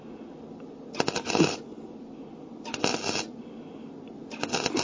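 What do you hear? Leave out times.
Flux-core (gasless) MIG welder laying five short spot welds on thin 0.8 mm steel sheet.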